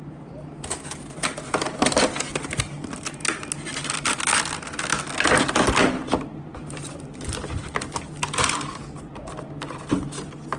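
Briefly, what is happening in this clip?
Cardboard collection box and its clear plastic insert being opened and handled: irregular bursts of crackling and rustling with short pauses, over a steady low hum.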